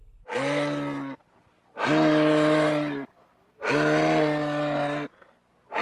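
An animal calling four times, each call about a second long on one steady low pitch.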